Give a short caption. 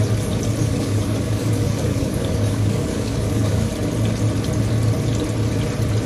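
Onions, tomatoes and peppers sizzling in a grill pan over a gas flame: a steady hiss over a low hum.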